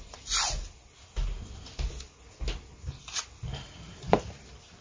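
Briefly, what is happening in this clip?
Handling noise at a hobby bench: irregular small knocks and soft thumps as a roll of masking tape and a plastic model fuselage are picked up and set down on a cutting mat, with a few brief scraping or tearing sounds.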